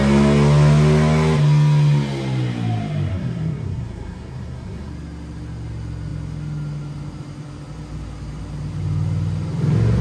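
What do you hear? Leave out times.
Ducati Scrambler's L-twin, with a Termignoni de-cat exhaust, revving hard under load on a dyno with its pitch climbing.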